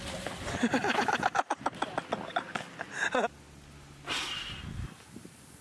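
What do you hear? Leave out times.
A group of voices whooping and shouting.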